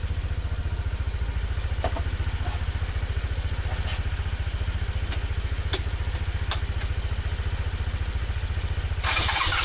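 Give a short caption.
Suzuki Vecstar 150 scooter's single-cylinder engine running unevenly, the throttle blipped in several surges of revs that fall back each time. The engine has started but the revs will not stabilise.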